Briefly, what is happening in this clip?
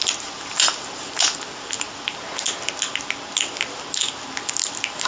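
Three-week-old rough collie puppy mouthing and nibbling a person's fingers.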